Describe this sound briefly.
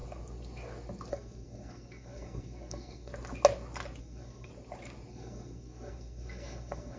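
Thick, creamy potato soup being stirred in a pot with a spatula: faint wet squelching and light utensil scrapes.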